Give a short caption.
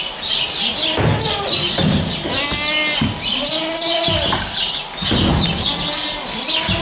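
A pen of goats bleating.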